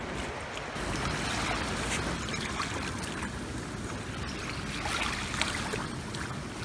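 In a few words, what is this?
waves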